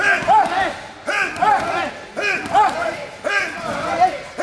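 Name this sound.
punching bag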